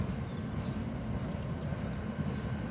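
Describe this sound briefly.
Rake of loaded aggregate box wagons rolling past: a steady low rumble of steel wheels on rail, with occasional faint clicks.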